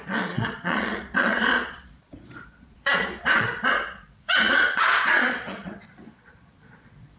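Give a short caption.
Small dogs barking and growling during a play fight: quick runs of short barks.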